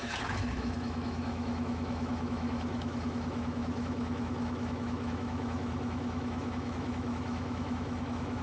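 Iseki 8020 tractor's diesel engine started: the starter cranks for under a second, the engine catches about half a second in, then settles into a steady idle.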